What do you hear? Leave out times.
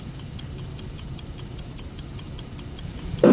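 Wall clock ticking steadily.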